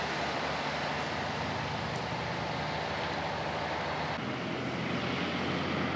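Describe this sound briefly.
Heavy diesel trucks hauling oversize loads: engine and road noise swell as a truck passes.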